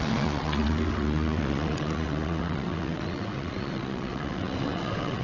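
Makita MEA3201M 32 cc two-stroke chainsaw engine idling steadily.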